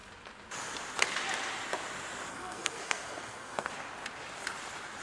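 Ice hockey play: a steady hiss of skates on the ice, broken about half a dozen times by sharp clacks of sticks and puck. The sound jumps louder less than a second in.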